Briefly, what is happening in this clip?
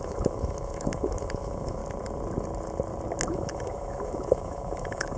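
Underwater reef ambience picked up by a submerged camera: a steady wash of water noise with constant irregular crackling clicks and a faint steady hum.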